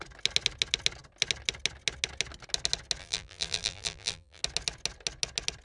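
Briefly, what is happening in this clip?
Manual typewriter typing: a fast, steady run of key strikes, broken by a few short pauses.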